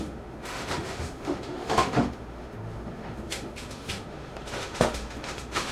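Salt shaker and pepper grinder being worked over a saucepan: several short clicks and knocks, spaced irregularly.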